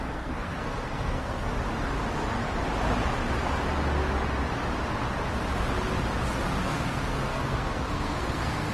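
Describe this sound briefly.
Street traffic on a city avenue: a steady wash of road noise from passing cars and other vehicles.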